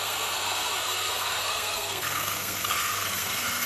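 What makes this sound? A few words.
band saw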